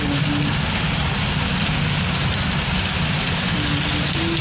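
HO-scale model train of DM&IR SD9 diesels and ore cars running past on the layout track: a steady rolling hiss and rattle of the wheels on the rails.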